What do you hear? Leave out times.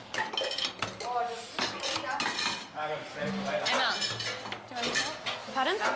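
Dishes and cutlery clattering and clinking in many quick, irregular knocks, as a dinner table is cleared after a meal.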